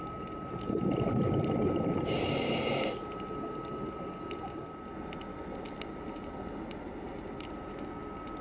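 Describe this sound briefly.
Underwater sound of a scuba diver's breathing through a regulator.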